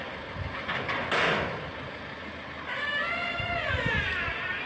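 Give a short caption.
An ambulance's engine running low as the vehicle moves off slowly.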